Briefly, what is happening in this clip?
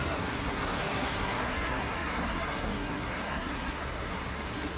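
Street traffic.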